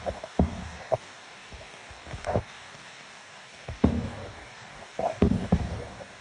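Irregular knocks and thumps, a dozen or so spread unevenly, with rustling in between: the phone being handled and brushed against straw bedding.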